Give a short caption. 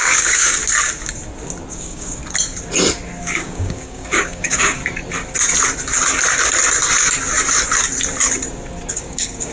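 A foil Doritos chip bag crinkling as it is opened and rummaged through, in several stretches. Between them come scattered sharp crunches from tortilla chips being bitten and chewed.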